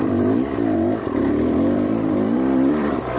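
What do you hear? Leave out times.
Trail motorcycle's engine running while being ridden.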